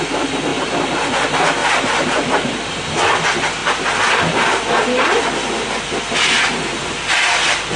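Pet blow dryer hose at a dog-wash station blowing air at a Jack Russell terrier in a steady hiss, with several louder gusts in the second half.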